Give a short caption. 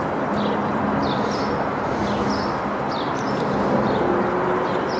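A steady distant rumble of an approaching Class 66 diesel-hauled freight train, with a small bird chirping over and over in short high notes through the first two-thirds.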